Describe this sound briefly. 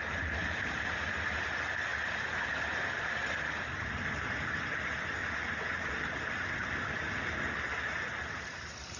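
Steady rain falling in a thunderstorm, a constant hiss over a low rumble that rises and falls.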